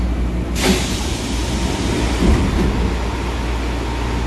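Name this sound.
subway train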